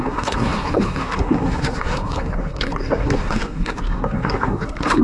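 Small waves lapping and slapping against the wooden hull and bamboo outrigger of a small canoe, with many short, irregular knocks and splashes.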